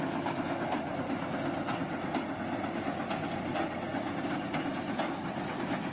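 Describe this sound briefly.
New Holland T7070 tractor's six-cylinder diesel running under load through an open, unsilenced exhaust pipe, towing a Case IH LB433 large square baler that is pressing straw.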